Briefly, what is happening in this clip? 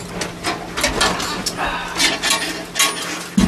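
Knocks and clatter of firewood and the door of a small wood stove as a fire is laid and lit, over a steady low hum.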